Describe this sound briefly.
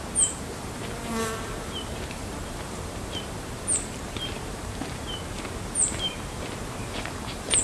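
Fledgling songbird begging: about four short, high-pitched falling chirps with fainter short notes between them.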